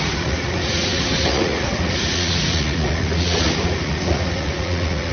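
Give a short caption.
Factory machinery running with a steady low hum.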